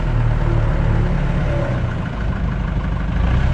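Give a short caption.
Diesel engines running steadily.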